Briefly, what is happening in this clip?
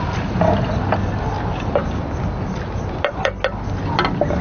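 Water poured from a measuring bottle into an aluminium mess tin of hot garlic-and-chili oil, hissing as it hits the oil.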